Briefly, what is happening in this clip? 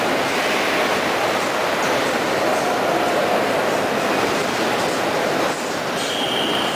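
Loud, steady industrial din on a rail coach factory's shop floor.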